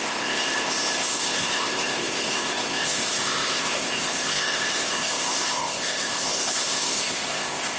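Bottling-line case packer running, lowering wine bottles into cartons: a steady machine din with a faint high whine, and repeated short hisses.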